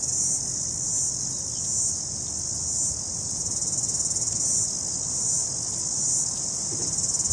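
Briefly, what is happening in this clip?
A chorus of cicadas.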